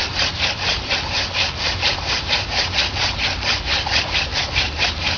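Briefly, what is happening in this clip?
Hand-drill friction fire: a dog fennel spindle spun back and forth between gloved palms, grinding in the notch of a sabal palm hearth board with a fast, steady rhythmic rasp.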